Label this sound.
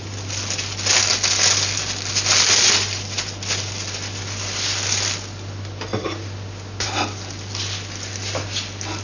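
plastic wrap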